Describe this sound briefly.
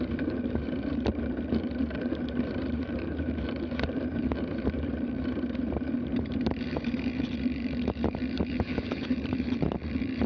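Wind rushing over a bike-mounted Garmin Virb action camera's microphone, with tyre and drivetrain noise, while riding a bicycle, and a few sharp knocks from bumps.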